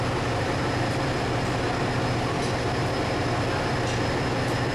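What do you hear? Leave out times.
Ship's engine-room machinery running: a loud, steady drone with a low hum and a thin high whine, and a few faint metallic ticks.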